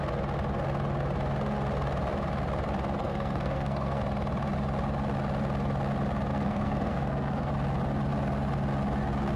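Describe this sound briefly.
Air ambulance helicopter running loudly as it comes down low and sets down on the pavement, its rotor giving steady low tones under a continuous turbine rush.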